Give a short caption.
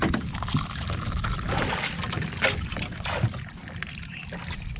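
Hot drink poured from a plastic insulated jug into cups, with a few small clicks of cups and jug, over steady wind and sea noise on an open boat.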